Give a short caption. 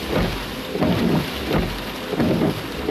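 Heavy rain on a car's windshield, heard from inside the cabin.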